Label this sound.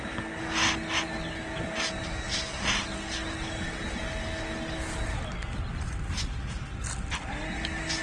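motor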